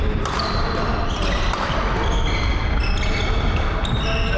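Badminton rally: sharp clicks of rackets striking the shuttlecock and many short, high-pitched squeaks of court shoes on the floor.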